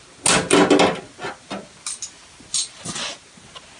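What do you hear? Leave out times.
Handling noise.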